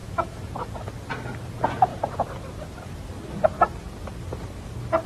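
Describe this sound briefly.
Aseel chickens clucking quietly: short, scattered clucks.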